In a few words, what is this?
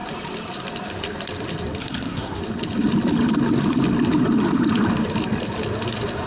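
scuba bubbles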